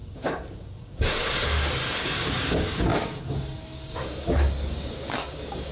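Sheet metal squaring shear working stainless steel sheet: a knock, then a sudden loud rush of noise about a second in that eases off after a couple of seconds, with metallic clunks and knocks of the blade and sheet over it.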